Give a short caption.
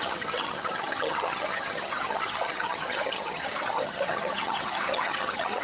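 Shallow river rippling over rocks: a steady, even babbling of running water.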